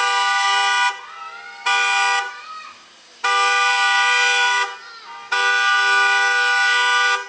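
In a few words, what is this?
car horn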